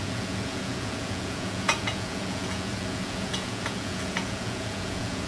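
A ratchet turning a thread-chasing tap by hand in a damaged bolt hole of an aluminium intake manifold gives a few faint, scattered metal clicks over a steady shop hum.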